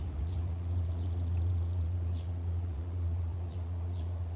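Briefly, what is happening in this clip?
Steady low rumble, with a few faint, short, high bird chirps now and then.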